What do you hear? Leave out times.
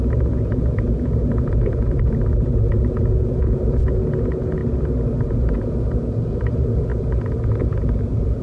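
Steady low rumble of a car driving on city streets, heard from inside the cabin.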